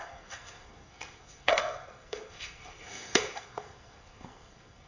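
Handling noise from a PVC pipe spool and thin plywood end discs: several light knocks and clicks as the parts are picked up, fitted together and set on the table, two of them sharper than the rest.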